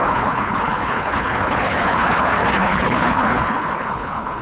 Antwerpsesteenweg, Gent, België - N70 Traffic
[Zoom H4n Pro]
Gent, Belgium, 3 February, 17:48